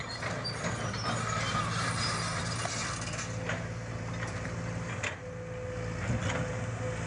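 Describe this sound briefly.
Sumitomo SH210 hydraulic excavator's diesel engine running steadily under load, with sharp knocks and crackling of rock against the bucket and rock on rock several times as it handles large stones.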